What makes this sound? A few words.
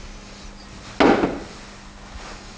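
glass decanter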